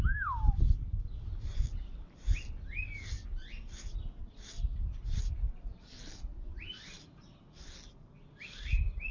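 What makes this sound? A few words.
grooming brush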